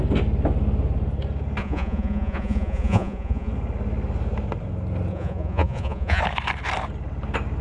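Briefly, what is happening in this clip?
Cherry picker's engine running steadily.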